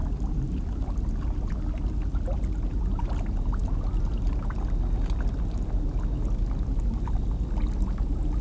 Soundscapes > Nature
AMBSwmp Lake Water Lapping at Rocks with Surrounding Fauna HushAndHarmony
Very beautiful park. Plenty of bird sounds with a constant calm lapping of water on the rocky shore. #09:24 - Weird Sound! #09:40 - Weird Rumble! #10:00 - Bird Call 2 (DST), again #14:05 - Bird Call 7 (DST) #14:19 - Bird Call 7 (DST), again #17:54 - Bird Call 8 (DST) #18:03 - Edward the Fly #22:12 - Bird Calls Mix
field-recording, waves